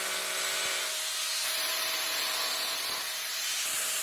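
Arbortech Power Chisel running with a V chisel as it is pushed into the wood to cut the corner of a letter: a steady buzzing hiss of the vibrating blade shaving the wood.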